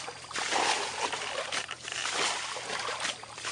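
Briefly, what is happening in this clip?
Water being bailed out of a muddy stream bed with a plastic bucket.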